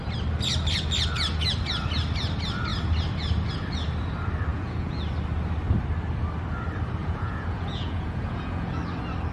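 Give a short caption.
Ring-necked parakeet chicks begging with harsh, repeated calls while the adult feeds them beak to beak.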